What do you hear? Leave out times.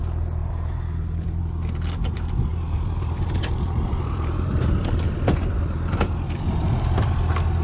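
A steady low engine drone with scattered sharp clicks and knocks.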